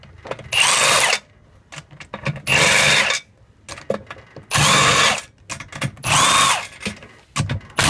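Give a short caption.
Milwaukee FUEL brushless cordless driver spinning out the M8 bolts of a transmission case one after another: about a dozen short whirring bursts, each rising in pitch as the motor spins up, with brief pauses and small clicks in between.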